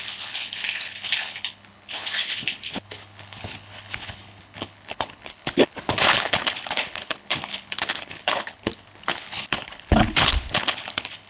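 Crumpled paper crinkling and crackling in repeated bursts, full of sharp crisp crackles. The loudest burst comes near the end and opens with a dull thump.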